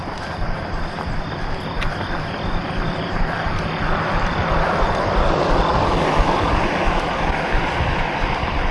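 A runner's footfalls jolt the handheld camera in a steady beat of about two and a half thumps a second. A vehicle's noise swells and fades in the middle as it passes.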